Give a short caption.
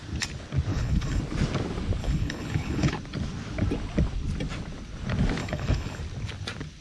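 Fishing from a plastic kayak: a baitcasting rod and reel being cast and reeled in, with scattered sharp clicks and knocks of the gear against the hull over a low rumble.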